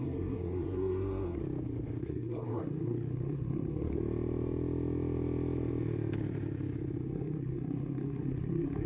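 Engine of a Honda Big Red ATV running under way on a gravel road. Its pitch dips about one and a half seconds in, then climbs again as the throttle is opened.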